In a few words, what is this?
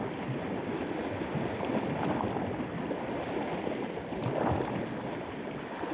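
sea waves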